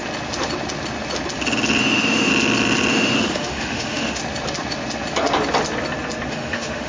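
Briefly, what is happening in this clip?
Small metal lathe running, its spinning chuck giving a steady mechanical run with regular ticking, while the tool takes very light cuts on the outside of the part.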